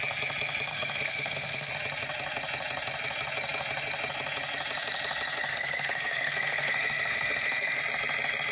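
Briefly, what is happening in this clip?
Georges Carette model 2317 vertical live-steam toy engine running fast under steam: a rapid, even mechanical clatter of exhaust beats and moving parts.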